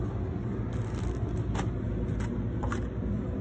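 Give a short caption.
A plastic mailer and paper mail handled on a wooden slatted bench: a few short crinkles and taps.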